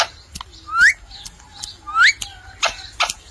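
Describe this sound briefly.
Alexandrine and Indian ringneck parakeets calling.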